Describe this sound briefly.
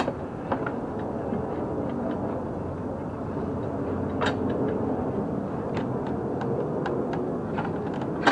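Manual tire changer worked by hand: its steel bar clanking against the changer and a steel wheel rim as a tire is levered off, with scattered sharp metal knocks.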